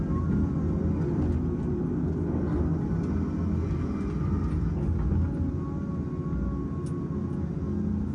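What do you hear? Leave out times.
Cat 568 log loader's diesel engine running steadily under hydraulic load, with a few sharp knocks as logs are dropped onto the truck's bunks.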